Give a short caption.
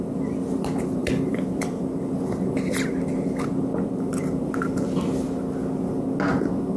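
A quiet room with a steady low hum and scattered small clicks and taps.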